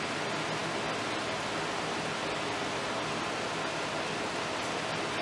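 Steady, even background hiss with a faint low hum underneath, unchanging throughout, with no distinct sounds standing out.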